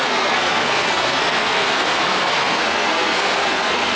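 A swollen creek in flood, rushing steadily and loudly.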